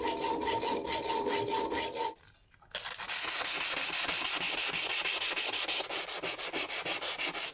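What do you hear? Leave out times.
Sandpaper rubbed rapidly back and forth over a knife handle scale, roughening the surface for glue. This comes after a brief stretch of a metal lathe cutting a brass pin.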